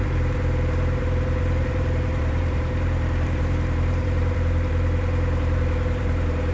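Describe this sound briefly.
Narrowboat's diesel engine running steadily as the boat cruises, heard from the stern deck.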